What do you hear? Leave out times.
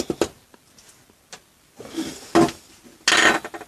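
Plastic casing of a small plug-in 12V transformer charger being handled and set against a workbench: irregular sharp clicks and knocks, some in quick clusters, with quiet gaps between.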